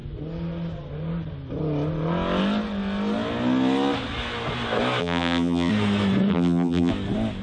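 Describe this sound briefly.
Race car engine on a slalom course, revving up and dropping back again and again as the car accelerates and brakes between the gates.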